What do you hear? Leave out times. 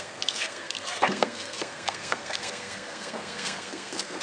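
A spoon scraping and clinking in a steel bowl as spiced fruit salad is scooped into a plastic cup, over a steady hiss.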